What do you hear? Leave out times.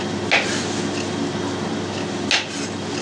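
Kitchen knife chopping through soft dough and striking the cutting board.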